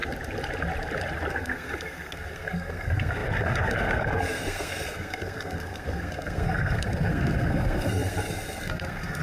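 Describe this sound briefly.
A scuba diver breathing through a regulator underwater.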